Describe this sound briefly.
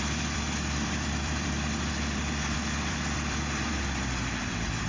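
Farm tractor engine running steadily while pulling a small round baler through straw stubble, with the baler's mechanical rattle and hiss over the engine.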